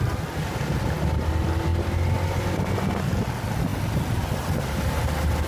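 Wind buffeting the microphone over steady vehicle engine and road noise, as heard riding on a motorbike.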